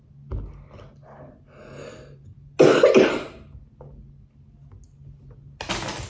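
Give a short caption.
Plastic Lego-type bricks being handled: scattered clicks and clatter as pieces are picked out and pushed together.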